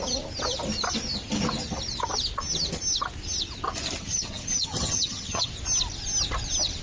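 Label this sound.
chicken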